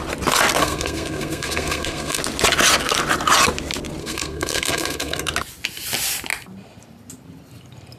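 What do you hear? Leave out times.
A metal spoon clinks and scrapes against a metal muffin tin and its paper cups as diced mango is spooned in, with many sharp clicks. After a pause, a whisk beats a thin milk-and-egg mixture in a saucepan.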